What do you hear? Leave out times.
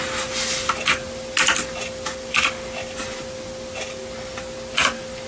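Keys clacking on a XENICS M9 Spectrum mechanical keyboard.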